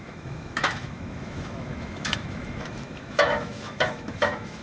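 Metal tools clinking and tapping against metal parts: five sharp clanks, each with a short ring, over a steady low rumble.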